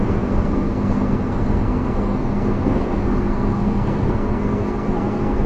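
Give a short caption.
Tobu 9000 series electric train running at a steady speed: a constant rumble of wheels on rail with steady motor whine tones over it.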